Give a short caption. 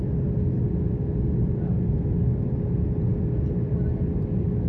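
Airliner cabin noise on the landing approach: a steady low rush of engines and airflow with a constant mid-pitched whine.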